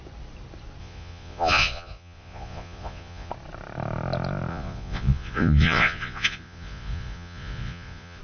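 Underwater shot of a modified Niletec 110 speargun: a sharp crack about two seconds in as it fires. A louder water burst with a heavy low thump follows about six seconds in.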